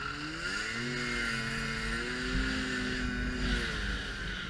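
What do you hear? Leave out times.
Ski-Doo Expedition Sport 550F snowmobile's fan-cooled two-stroke twin running under way, its pitch rising and falling again and again as the throttle is opened and eased.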